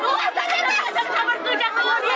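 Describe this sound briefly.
Many voices talking and calling over one another at once in a packed room, a continuous din of overlapping chatter with no pause.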